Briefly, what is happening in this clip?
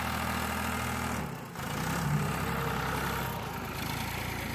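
Ford 445D skip loader tractor's diesel engine running steadily under light load.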